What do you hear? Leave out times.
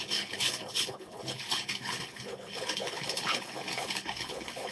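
Abrasive scraping as a small cast silver bar is finished by hand, rubbed in short, irregular strokes.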